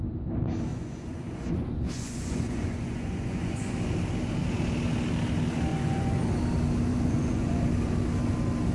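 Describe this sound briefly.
Steady drone of polypropylene staple fiber production-line machinery running.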